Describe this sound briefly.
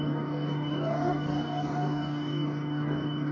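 Interior of a Long Island Rail Road M7 electric multiple-unit car under way: a steady hum from the traction equipment and running gear.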